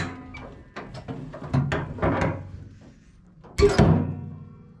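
Steel lifting linkage and dirt-bike front forks clanking and rattling as the front wheel is levered up, a run of metal knocks with the loudest clank about three and a half seconds in.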